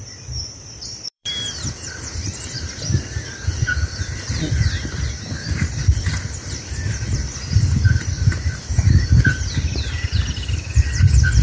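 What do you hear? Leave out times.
Tropical forest ambience: insects droning steadily and high, with birds chirping again and again.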